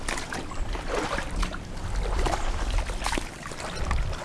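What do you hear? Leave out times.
Shallow creek water sloshing and splashing around an angler's waders as he shifts his footing, with scattered short splashes over a constant low rumble.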